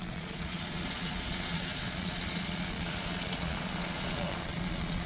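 Sfenj dough ring frying in a pot of deep hot oil: a steady sizzle with fine crackling.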